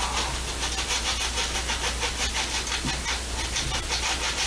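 Stiff paintbrush scrubbing and dabbing oil paint onto a stretched canvas in quick repeated strokes, about five a second, with a dry bristly scratching sound.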